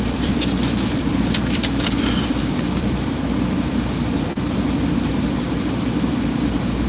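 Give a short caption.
Semi truck's diesel engine idling steadily, heard from inside the cab as a low, even rumble.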